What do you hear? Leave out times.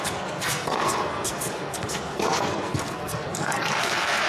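A tennis rally.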